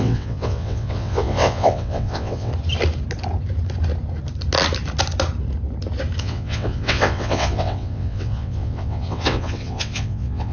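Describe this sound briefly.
Clear plastic deli cups, their snap-on lids and white packing wrap being handled in a cardboard box.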